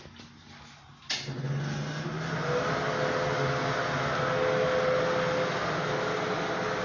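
An electric fan switches on with a sharp click and runs steadily, a whooshing noise over a low motor hum.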